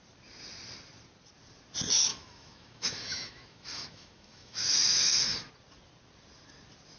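Small long-haired dog breathing out hard through its nose in a handful of separate bursts, the longest lasting about a second, past the middle.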